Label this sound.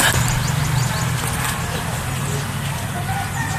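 ambience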